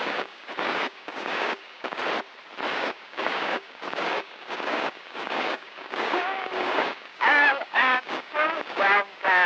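An 1890 phonograph cylinder recording: heavy surface hiss swelling and fading in even pulses about twice a second, with an elderly woman's voice speaking faintly through it, clearer in the second half.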